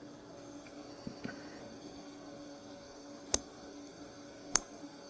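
Spring-assisted folding knife being worked by hand: two faint clicks, then two sharp metallic clicks a little over a second apart as its latch and spring-driven blade snap.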